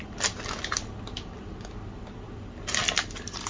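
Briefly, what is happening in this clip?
Clear plastic packaging crinkling as it is handled.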